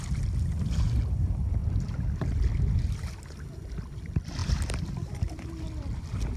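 Kayak paddle blades dipping and splashing in choppy water, under wind rumbling on the microphone that eases off about two and a half seconds in. A sharp knock sounds about four seconds in.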